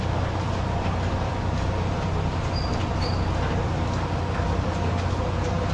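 Steady low rumble of road noise, with a few brief faint high chirps about halfway through and again near the end.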